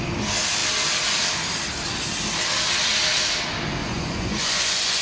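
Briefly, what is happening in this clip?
Compressed air hissing steadily as the powder hopper is blown clean during a powder-coating color change.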